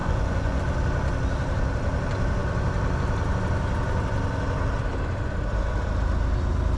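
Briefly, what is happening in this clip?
Semi truck engine and road noise heard from inside the cab, a steady low drone.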